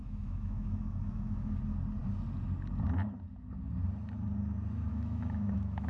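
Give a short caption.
Personal watercraft (jet ski) engine running at speed over choppy water, with wind and spray noise on the microphone.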